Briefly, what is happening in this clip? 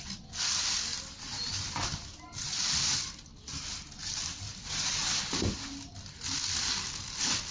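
Plastic packaging rustling and crinkling in irregular bursts as it is handled and pulled away.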